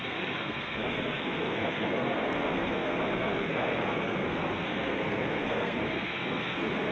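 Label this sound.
ambient noise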